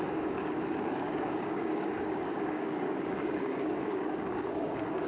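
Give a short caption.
Truck-size steel ball bearings used as the wheels of a giant ball-bearing cart rolling down an asphalt street: a loud, steady grinding rumble.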